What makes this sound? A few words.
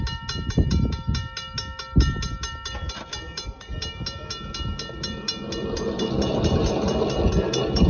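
crossing bell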